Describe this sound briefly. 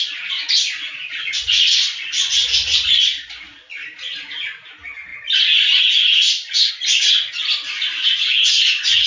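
Budgerigars chattering: a dense, continuous warble of short squawks, chirps and sharp clicks.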